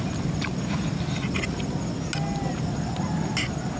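A metal eating utensil clicking against a small metal camping pot while noodles are scooped from it, a few light clicks with one sharp clink about two seconds in that rings briefly.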